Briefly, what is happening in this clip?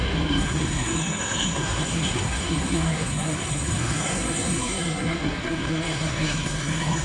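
Container wagons of a freight train rolling past at speed: a steady rumble of wheels on the rails.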